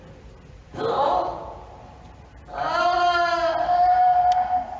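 A performer's voice on a live theatre stage: a short exclamation about a second in, then a long drawn-out vocal cry that wavers in pitch and then holds steady for nearly two seconds.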